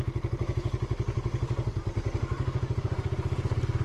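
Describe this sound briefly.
Motorcycle engine running with a steady, rapid low beat as the bike pulls away and rides along the road.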